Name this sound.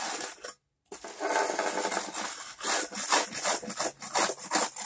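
shovel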